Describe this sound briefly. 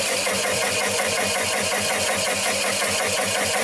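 A Chinese mini lathe turns a 3-inch HSS slitting saw at about 300 RPM, and the saw cuts steadily into a brass bar as the cross slide is slowly fed in. The teeth make a fast, even, unbroken cutting sound over the running lathe: the saw is cutting well, with no chatter from the tool holder.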